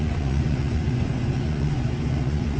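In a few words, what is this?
rumble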